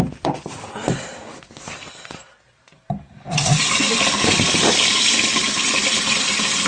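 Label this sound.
water tap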